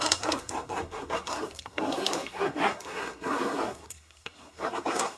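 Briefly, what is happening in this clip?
Rub-on decor transfer being burnished onto a painted surface with an applicator: quick back-and-forth rubbing strokes in several bursts.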